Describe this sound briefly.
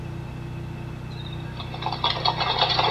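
Pages of a hardcover picture book turned with paper rustles and swishes.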